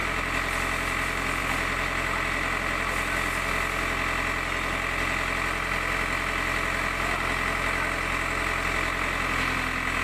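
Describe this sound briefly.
JCB 3D backhoe loader's diesel engine running steadily at idle, with a steady high-pitched whine over it.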